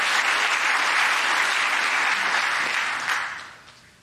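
Church congregation applauding, the clapping dying away about three and a half seconds in.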